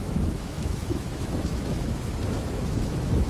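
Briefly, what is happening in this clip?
Steady heavy rain with thunder.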